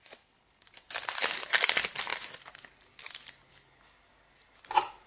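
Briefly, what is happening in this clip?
A plastic candy-bar wrapper crinkling and tearing open in several bouts.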